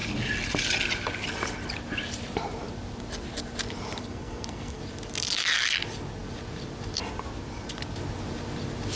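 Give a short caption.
Glue-backed cotton fabric being peeled off an adhesive cutting mat.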